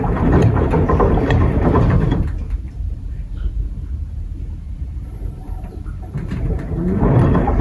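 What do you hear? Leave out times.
Samsung WW90J5456FW front-loading washing machine tumbling laundry in soapy water.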